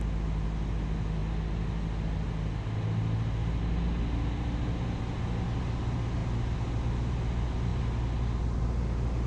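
Single-engine light aircraft's piston engine and propeller running steadily in flight, heard inside the cabin as a constant low drone.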